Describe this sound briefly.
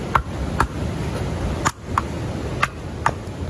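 Small hatchet knocking into a thin stick of kindling stood on a stack of wood blocks to split it.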